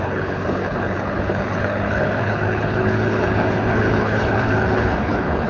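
Motorbike engine running steadily while riding, mixed with wind and road noise at the handlebar-mounted microphone.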